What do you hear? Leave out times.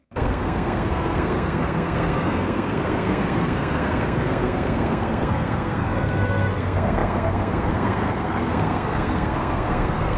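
Steady road traffic noise from cars passing on a city street.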